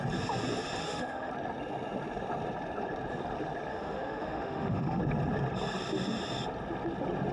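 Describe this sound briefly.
Scuba diver breathing underwater through a regulator.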